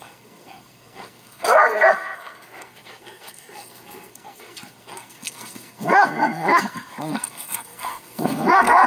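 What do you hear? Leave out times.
Puppies barking at each other in play.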